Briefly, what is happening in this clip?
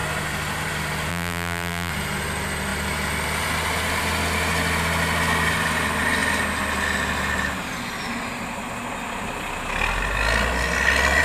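Caterpillar wheel loader's diesel engine working a log grapple.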